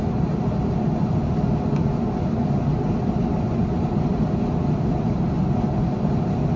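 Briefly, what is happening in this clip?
Steady in-flight cabin noise of an Airbus A350-941 heard from a window seat: the drone of its Rolls-Royce Trent XWB-84 turbofans and air rushing past the fuselage.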